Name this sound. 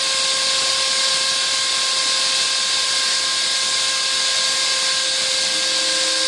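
router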